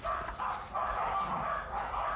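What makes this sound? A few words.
brushing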